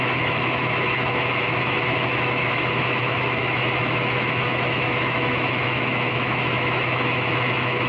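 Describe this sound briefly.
Steady drone of running machinery, an even hum with a noisy hiss over it that does not change.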